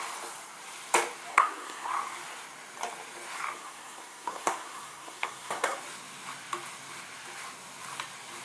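A spoon stirring chicken pieces and spice powders in an aluminium pressure cooker pot, with irregular clinks and scrapes against the pot. Under them runs a steady frying sizzle.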